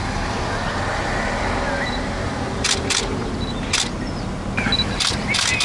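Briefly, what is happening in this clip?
Camera shutter clicks.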